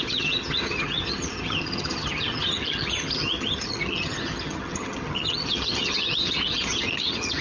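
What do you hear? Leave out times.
Small wild songbirds chirping and calling, many short high notes with a few quick rising calls, over faint outdoor background noise.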